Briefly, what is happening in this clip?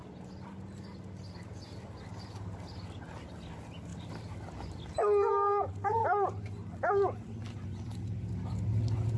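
Bluetick coonhounds howling, a hound's bawling bay repeated again and again.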